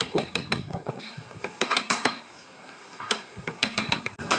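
Quick runs of sharp taps, a hammer driving a wood chisel into hardwood boat timber as a notch is chopped out, about five or six blows a second with a short pause in the middle. A steady mechanical hum starts near the end.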